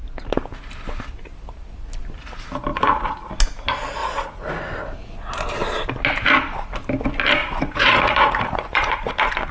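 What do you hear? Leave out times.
Close-miked eating of roasted beef bone marrow: a metal spoon scraping marrow out of the split bone.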